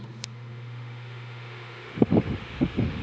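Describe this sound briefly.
1960s GE oscillating desk fan running.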